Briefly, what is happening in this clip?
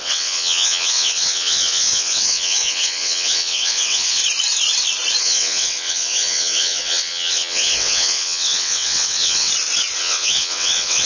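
Tamiya TA01 radio-controlled drift car running on asphalt: its electric motor and drivetrain whine while the hard drift tyres scrub and squeal as it slides.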